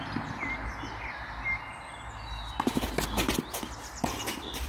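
Footsteps on a clay tennis court: a quick, irregular run of steps starting about three seconds in, the loudest near the end. Faint birdsong before them.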